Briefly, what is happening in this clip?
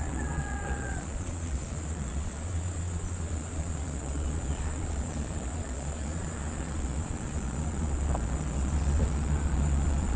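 Steady high-pitched insect drone of crickets over a low rumble.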